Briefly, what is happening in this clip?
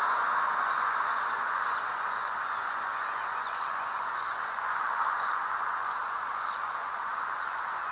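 Small birds chirping: short, high, separate notes scattered irregularly throughout.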